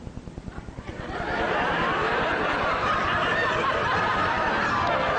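Audience laughter swelling up about a second in after the punchline and carrying on as a crowd-wide roar of laughing.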